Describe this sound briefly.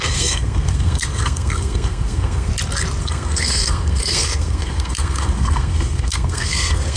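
Close-up chewing of a person eating rice, sambal and raw leunca berries by hand: a string of wet mouth clicks and short crunchy bursts, over a low steady rumble.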